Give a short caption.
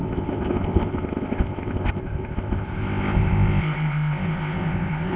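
Motorcycle engine heard from the bike, with wind rush.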